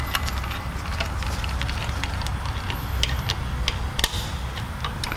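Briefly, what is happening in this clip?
Hand ratchet with a 10 mm socket clicking in short, irregular runs as the thermostat-housing bolts are run down, over a steady low hum.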